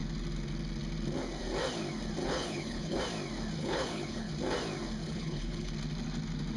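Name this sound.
motorcycle engine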